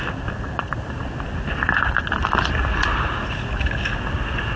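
Low steady rumble of wind on the microphone, with a few faint clicks and knocks scattered through it and one sharper click about three seconds in.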